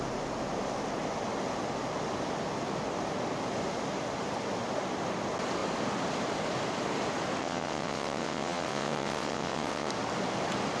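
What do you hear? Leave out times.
Steady rushing of flowing river water, an even wash of noise with no bird calls standing out.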